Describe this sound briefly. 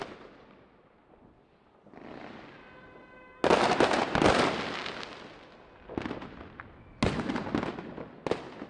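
Fireworks going off.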